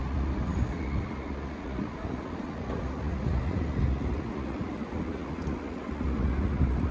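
Road traffic at a busy city junction, buses and cars running as a steady, loud rumble.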